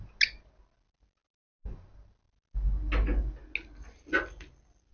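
Wire strippers removing insulation from a green-and-yellow earth wire: a few faint clicks and scrapes of the tool on the cable, with low handling rumble about three seconds in.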